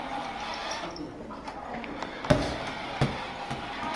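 Low hallway background noise with faint distant voices, and two sharp knocks about three-quarters of a second apart in the second half.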